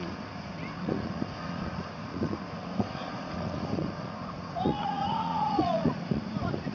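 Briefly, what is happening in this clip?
Steady low drone of a distant outboard motor on an inflatable rescue boat.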